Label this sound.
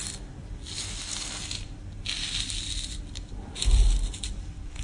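bottle cap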